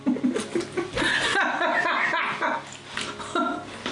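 People laughing and chuckling in short, broken bursts.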